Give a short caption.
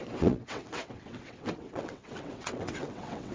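Plastering tools scraping over fresh cement plaster on a wall, in irregular short strokes.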